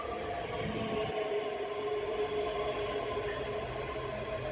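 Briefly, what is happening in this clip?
ScotRail Class 385 electric multiple unit pulling slowly into the platform: a steady electric whine of several tones that slowly falls in pitch as the train slows, over the rumble of the passing coaches.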